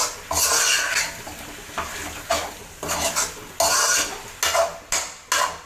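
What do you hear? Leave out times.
Spatula scraping and stirring chicken in thick masala around a metal kadai, with the frying masala sizzling.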